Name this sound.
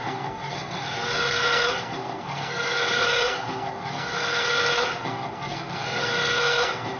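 bandsaw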